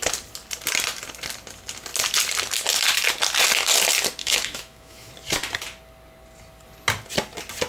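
Foil Pokémon booster pack wrapper crinkling and tearing as it is opened, loudest about two and a half to three and a half seconds in. Near the end come a few sharp clicks of cards being handled.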